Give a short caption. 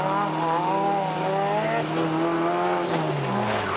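Toyota AE86 Corolla drifting, heard from inside the cabin: the engine revs up and down again and again, and the tyres squeal in several long stretches.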